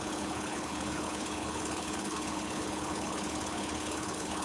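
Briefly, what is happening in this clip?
8 mm film projector running: a steady mechanical whirr with a constant hum.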